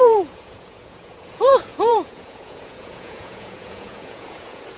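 Three wordless voice sounds, each rising then falling in pitch: a long one at the start, then two short ones close together about a second and a half later. Beneath them runs a steady hiss of sea surf.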